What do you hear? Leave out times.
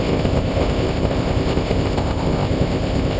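2003 Mustang SVT Cobra's supercharged 4.6-litre V8, through a MAC exhaust, running at speed on track under heavy wind and road rumble.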